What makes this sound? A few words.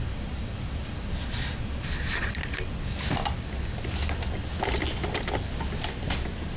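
baby toy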